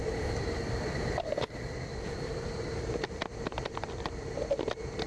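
Several sharp plastic clicks and knocks as the lid is pressed onto the chopper bowl of a hand blender, a couple about one and a half seconds in and a cluster around three to four seconds in, over a steady low rumble with a faint hum.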